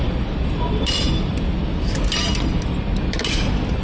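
Plastic pipe fittings being handled and screwed together by hand as a pipe union is fitted: a few short clicks and scrapes, roughly a second apart.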